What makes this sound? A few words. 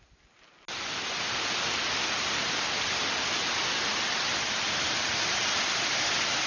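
waterfall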